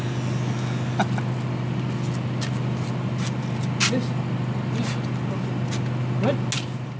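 A steady low mechanical hum holding at one pitch, with a few faint clicks over it.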